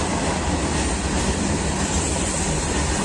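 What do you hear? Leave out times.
Freight train of open-top box wagons rolling past at speed: a loud, steady rumble and clatter of steel wheels on the rails.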